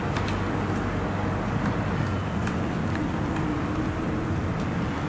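Steady background rumble and hiss, with a few faint small clicks from slack ukulele strings being pulled off at the headstock and tuning pegs.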